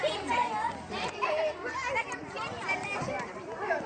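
A group of children talking and calling out over one another, with several high voices overlapping.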